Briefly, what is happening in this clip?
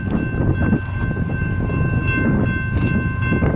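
Distant BNSF freight locomotive horn sounding in long held tones as the train approaches a road crossing, over a low rumble of wind on the microphone.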